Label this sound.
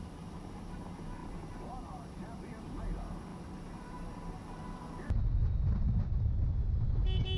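motorcycle crash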